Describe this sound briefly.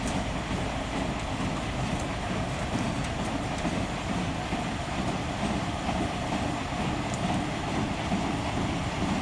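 TU2 narrow-gauge diesel locomotive's twin V12 diesel engines running as it moves slowly along the track, during its running-in after repair.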